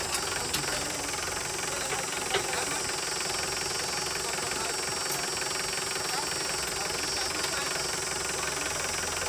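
Mahindra Yuvo tractor's diesel engine idling steadily, with a single sharp click a little under two and a half seconds in.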